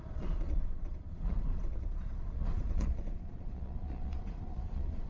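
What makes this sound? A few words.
car horn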